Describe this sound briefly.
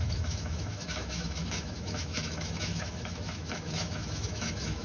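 Spoon stirring sauce in a small ceramic bowl.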